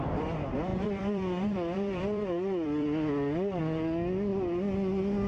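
2003 Yamaha YZ125 two-stroke dirt-bike engine under way, heard from on board. Its pitch climbs about half a second in, wavers up and down with the throttle through the middle, then holds high and drops off near the end, over steady wind rush on the camera.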